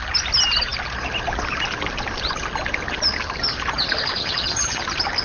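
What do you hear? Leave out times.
Small songbirds singing quick chirps and fast trills.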